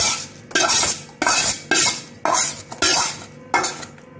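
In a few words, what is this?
spatula scraping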